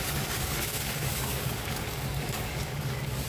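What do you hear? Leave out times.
Water poured into a hot kadhai of ghee-roasted broken wheat hits with a sudden loud sizzle.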